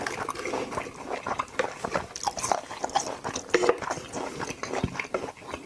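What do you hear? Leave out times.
Close-miked eating sounds: irregular wet chewing and biting of watermelon jelly.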